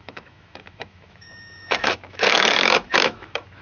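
Light clicks, then short bursts of scraping, rattling noise as a quarter-inch impact driver with a 5 mm Allen-bit extension is handled and brought to the clamp bolt of a roof-rack crossbar. The loudest burst lasts about half a second, a little past halfway.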